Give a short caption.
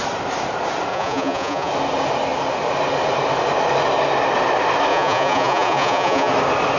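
LNER A4 Pacific 4498 Sir Nigel Gresley working hard, its three-cylinder exhaust beating fast and quickening as it approaches.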